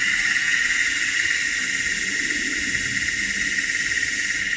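N gauge Class 85 electric locomotive model's DCC sound decoder (ESU V5 nano through a sugar cube speaker) playing a steady, high-pitched electrical buzz while the loco stands still.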